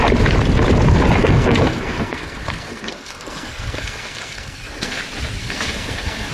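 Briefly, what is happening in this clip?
Wind rushing over the helmet- or bike-mounted camera microphone, and a Commencal Meta HT hardtail mountain bike rattling over a rough dirt trail, with many small knocks from the bike and tyres.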